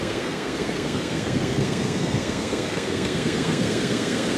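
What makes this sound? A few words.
ocean surf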